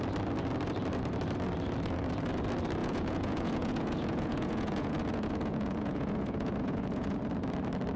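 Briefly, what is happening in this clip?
Space Shuttle Discovery in powered ascent: its two solid rocket boosters and three main engines give a loud, steady, deep rumbling roar of rocket exhaust.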